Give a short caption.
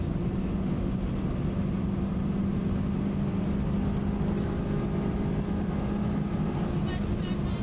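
In-cabin sound of a 1988 Peugeot 405 Mi16's 16-valve four-cylinder engine running steadily at motorway speed, with tyre and road noise underneath.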